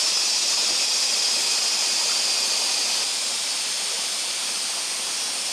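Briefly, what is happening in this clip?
Stream water flowing steadily over rocks.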